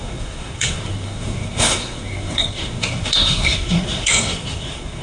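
A metal spoon clinking against a ceramic bowl, about half a dozen light, separate clicks spaced irregularly about a second apart.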